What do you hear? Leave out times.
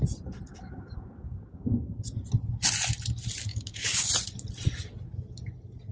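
Clear plastic protective seat covers crinkling and rustling in a few short bursts.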